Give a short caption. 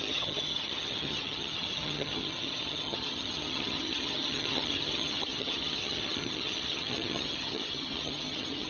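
Maxi roll paper making line running: a steady machine hiss with a constant hum beneath it and scattered light clicks.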